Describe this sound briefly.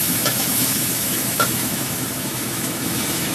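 Minced pork sizzling in a wok while a metal wok ladle stirs and scrapes it, with sharp clicks of metal on the wok.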